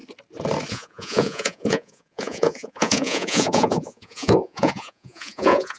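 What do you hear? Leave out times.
Cardboard packaging of a trading-card case being handled and opened: a cardboard sleeve is slid off a box. The sound is irregular scraping and rustling of cardboard, with short taps as boxes are set down.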